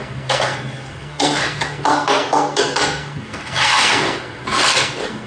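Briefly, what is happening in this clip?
Plastering tools working earth plaster.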